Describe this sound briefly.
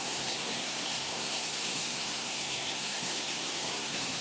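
Very heavy rain pouring down, with water streaming off the edge of an awning; a loud, steady hiss.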